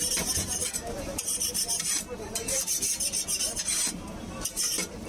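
A metal spoon scraping and spreading a thick masala filling over bread slices on a steel counter, in about three long rasping strokes that stop a little after the middle.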